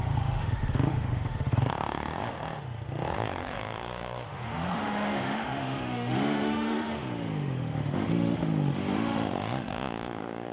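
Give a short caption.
Yamaha YZ450FX dirt bike's single-cylinder four-stroke engine revving hard and easing off again and again, its pitch rising and falling repeatedly as it is ridden.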